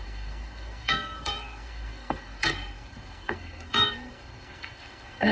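Shrimp and garlic sizzling in a metal frying pan while a spatula stirs them, with about half a dozen sharp knocks of the spatula against the pan, several ringing briefly, and a louder clatter near the end.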